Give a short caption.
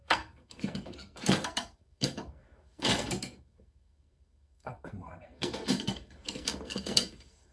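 Irregular clicks, knocks and rattles of hands and tools working on scooter parts, opening with a brief metallic ring.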